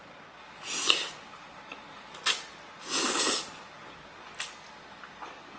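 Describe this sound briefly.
Close-miked eating of spicy nuclear fire noodles wrapped in lettuce.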